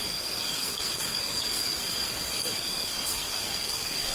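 Night insects trilling faintly: one steady high trill with a few short chirps over it, and a couple of faint ticks.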